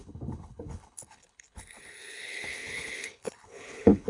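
A long drag on a vape: a steady airy hiss of about a second and a half that grows louder and then stops abruptly, after a few low handling bumps.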